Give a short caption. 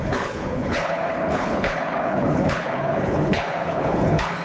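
Rotary drum roaster running, its wire-mesh sieve drum turning as sand-roasted rice tumbles through and out.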